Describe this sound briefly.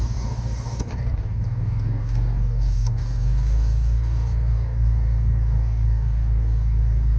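Polaris Sportsman 570 ATV's single-cylinder engine running under load while plowing snow, with a few sharp knocks along the way. Late on.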